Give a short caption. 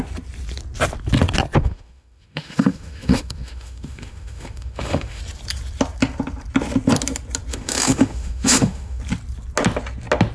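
Hand work on an ATV's carburetor and airbox: irregular knocks, clicks and thunks of parts being handled and fitted, over a steady low hum.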